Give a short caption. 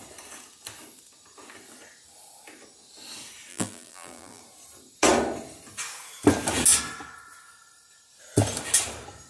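Irregular clunks, rattles and scraping of plastic and metal parts of a Whirlpool top-load washer as its tub suspension is worked on inside the cabinet.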